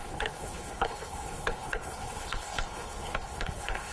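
Wooden mallet striking the handle of a wood-handled carving chisel as it cuts into a log: about a dozen sharp knocks, often in quick pairs.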